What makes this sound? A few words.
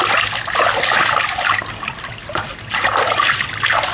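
water splashing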